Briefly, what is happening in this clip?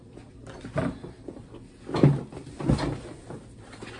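Scattered knocks, clicks and rustles of fabric and elastic being handled.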